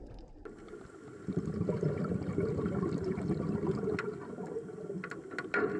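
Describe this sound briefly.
Underwater sound picked up through a diving camera: a steady muffled water rush with scuba divers' exhaled bubbles and scattered sharp clicks.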